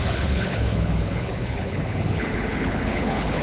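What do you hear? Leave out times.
Town-centre street ambience.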